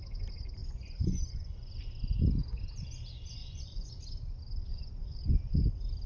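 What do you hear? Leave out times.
Insects trilling steadily in one high, even tone over a low rumble.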